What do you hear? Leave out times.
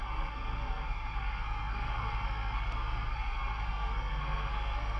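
Motorcycle engine idling steadily.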